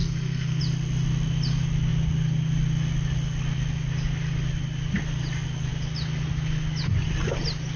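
A steady low motor hum, with short high falling chirps repeating every half second to a second and a single knock about seven seconds in.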